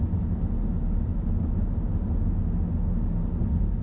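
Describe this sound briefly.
A car driving at steady speed: a constant low rumble of tyres and engine.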